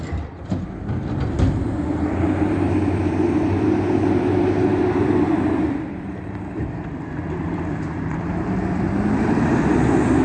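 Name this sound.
garbage truck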